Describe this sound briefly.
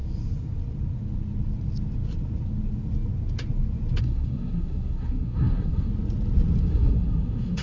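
A semi-truck's engine and road noise heard from inside the cab while driving: a steady low rumble.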